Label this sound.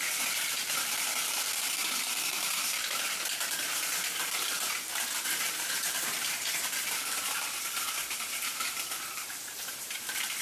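bicycle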